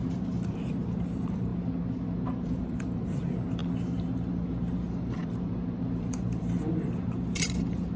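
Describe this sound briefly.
Steady low machine hum, with light clicks and taps of a plastic food tub and utensil while eating.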